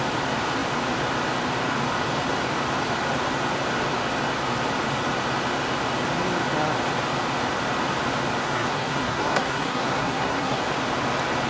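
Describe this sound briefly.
Steady rushing room air-handling noise, even throughout.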